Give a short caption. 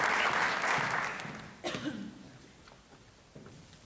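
Audience applauding.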